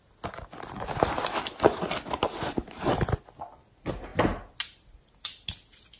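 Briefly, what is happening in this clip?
Slime being squeezed and worked by hand: a dense run of crackling and crunching.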